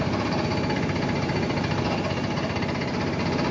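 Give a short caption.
Truck-mounted borehole drilling rig starting a new hole with compressed-air percussion drilling. Its engine runs steadily under load beneath a rapid, continuous hammering from the drill, while air blows dust and cuttings out of the hole.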